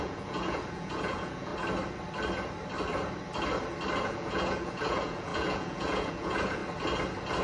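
Innofood V88 stand mixer running, its motor and gears turning the beater through creamed butter, sugar and egg batter, with a regular pulse about twice a second.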